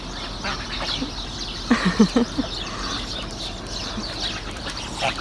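Domestic geese calling: a quick run of several short, low calls about one and a half seconds in, over faint scattered bird calls.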